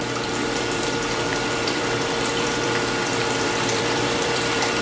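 Ozonated water running steadily from the ozone water generator's outlet into a stainless steel sink, with a faint steady hum underneath.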